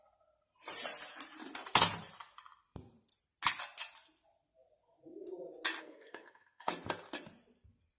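Hands handling cashews and raisins in a small steel bowl: short bursts of rustling and light clicks and clinks, with a sharp click about two seconds in.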